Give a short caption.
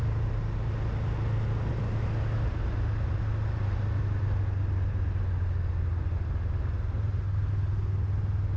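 Honda Rebel 500's parallel-twin engine running steadily while riding, with wind noise on the microphone.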